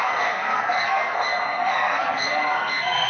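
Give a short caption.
Dogs barking rapidly and continuously, many barks overlapping, at a flyball racing arena.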